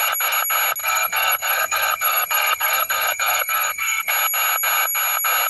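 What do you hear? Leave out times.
Spirit box radio sweeping through stations.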